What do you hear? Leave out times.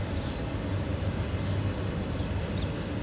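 Freight train autorack cars rolling past with a steady, even low rumble, with short bird chirps over it.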